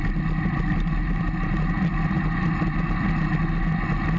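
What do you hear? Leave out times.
Steady, loud rumble of wind and road noise on a bike-mounted action camera's microphone as the bicycle rolls along at speed.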